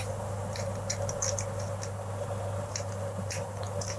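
Irregular small clicks and scrapes of a tester screwdriver working a screw terminal on a plastic bulb holder, with the plastic holder being handled, over a steady low hum.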